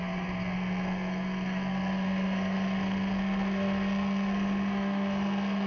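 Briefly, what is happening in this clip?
Skip Barber open-wheel race car's 2.0-litre SOHC engine pulling hard under full throttle, heard from on board.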